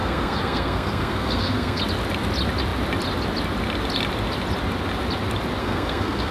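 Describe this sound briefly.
Hot water pouring in a thin, steady stream from a camping kettle onto ground coffee in a pour-over coffee maker, trickling into the wet grounds.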